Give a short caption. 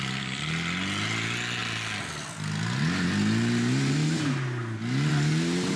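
Off-road 4x4's engine revving up and down again and again under load as it climbs a steep muddy trail, with bursts of rough hissing noise over it.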